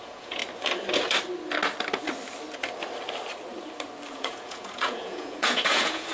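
Plastic CD jewel cases clicking and clattering as they are handled, opened and knocked about. It comes as a scatter of sharp clicks, the loudest about five and a half seconds in.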